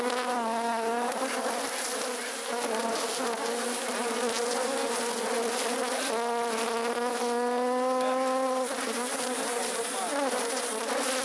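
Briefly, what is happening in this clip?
Honeybees buzzing loudly around an opened hive, a dense steady hum.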